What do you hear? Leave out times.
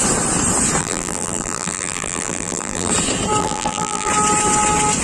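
Indian Railways ALCO diesel-hauled train running, heard from a coach window: a steady loud rush of train and wind noise.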